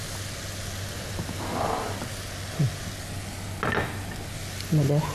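Spinach and chickpea filling sizzling gently in a frying pan as it is stirred with a wooden spoon, with a single sharp knock of the spoon against the pan about four seconds in.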